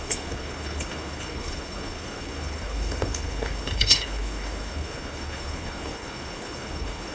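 Close-miked eating: two people chewing, with a few sharp clicks, the loudest a quick cluster about three and a half seconds in, over a steady low hum.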